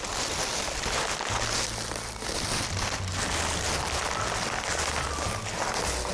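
Thin plastic shopping bag rustling and crinkling as hands rummage through it, a dense run of small crackles without a break.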